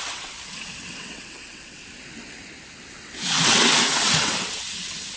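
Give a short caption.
Small waves washing over shoreline rocks.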